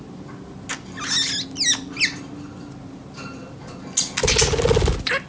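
Budgerigar chattering: quick squeaky chirps and short falling whistles, with another short chirp near the end. About three and a half seconds in, a sharp tap and a brief rustle are the loudest sounds.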